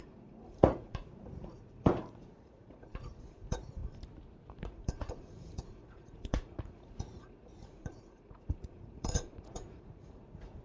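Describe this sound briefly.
Kitchen utensils clinking and scraping against a mixing bowl while cream cheese frosting is worked: irregular knocks and short scrapes.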